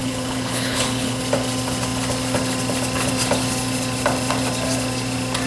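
Hand screwdriver driving a screw into a cassette deck's sheet-metal chassis: faint scattered clicks and scrapes of metal over a steady low electrical hum.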